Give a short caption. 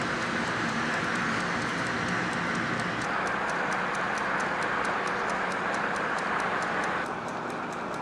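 Mechanical wind-up kitchen timer ticking steadily and evenly as it counts down, over a steady hiss.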